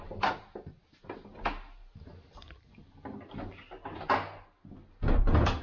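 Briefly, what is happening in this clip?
A door being unlocked and opened: scattered clicks and knocks of key, latch and handle.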